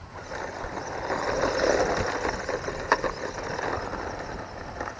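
Electric motor and drivetrain of a GPTOYS S926 1:12 scale 4WD RC truck running as it drives, with a single click about three seconds in. The battery is nearly flat, and the truck may be slowing down.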